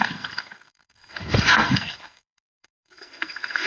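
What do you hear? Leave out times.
Fancy pigeons moving about in a loft: three short, faint bursts of rustling and clicking, with silence between them.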